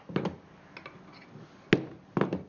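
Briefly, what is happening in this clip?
A hand tool scraping and rasping at the wood inside the blade opening of a Japanese plane block, in strokes that come in two long stretches, with several sharp knocks between them.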